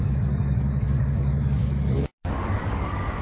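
A car engine running at a steady idle with a deep, even rumble. About two seconds in it cuts off abruptly, and after a brief gap comes the steadier road noise of a car driving on a highway.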